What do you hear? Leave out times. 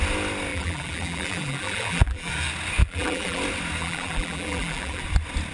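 KTM motocross bike's engine revving up and down again and again as the rider accelerates and backs off around the track, heard from the rider's helmet with wind rushing over the microphone. A few sharp knocks cut in along the way.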